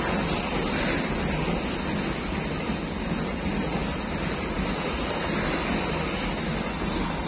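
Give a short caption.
Enclosed car-carrier freight wagons rolling past at speed on the adjacent track.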